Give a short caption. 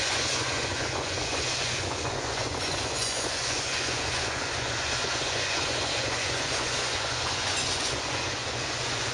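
EMD 16-645E3 turbocharged V16 diesel engines of two SD40-2 and one GP40-2 locomotives working under power, accelerating a train as the lead unit approaches; a loud, steady sound of engines and rolling train.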